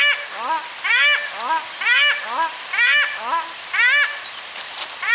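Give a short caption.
A pair of paradise shelducks calling.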